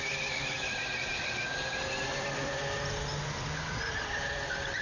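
Go-kart running at speed, heard from the driver's seat: a steady low running noise with high, wavering squeals of the tyres sliding through corners.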